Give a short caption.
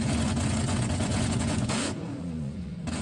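Car engine running loud and steady.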